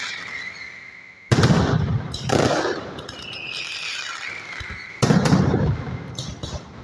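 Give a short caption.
Mascletà firecrackers and aerial bangers going off.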